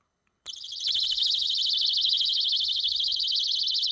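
DefendMe handheld personal security alarm sounding after its half-circle pull piece is drawn from the base. It gives a very loud, high-pitched, rapidly warbling tone that starts about two-thirds of a second in and holds steady.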